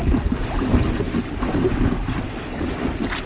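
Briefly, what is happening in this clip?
Wind buffeting an action camera's microphone on a boat at sea, with the wash of water underneath.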